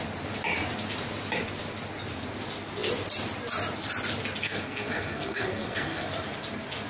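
A person eating close to the microphone: a few faint wet mouth clicks, then a quick run of wet chewing and smacking sounds from about two and a half seconds in.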